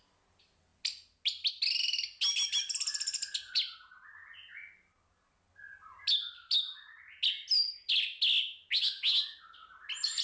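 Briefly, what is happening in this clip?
An orange-headed thrush singing: a run of loud, varied phrases broken by short pauses. Some phrases are high and quick, others lower and sweeping.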